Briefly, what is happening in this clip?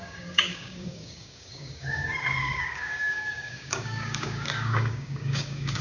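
Mouth sounds of eating with the fingers: fingers sucked clean and lips smacking.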